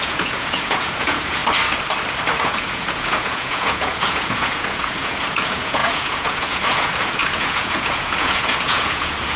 Blackland, Austin, TX, USA - Rain After the Eclipse 2
Recorded with a Pair of DPA4060s and a Marantz PMD661